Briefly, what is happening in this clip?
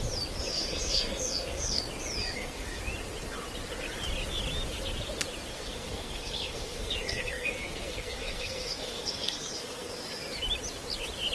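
Black grouse cocks lekking: a continuous bubbling, cooing rookoo chorus that wavers in pitch without a break. Small songbirds sing in short high phrases over it.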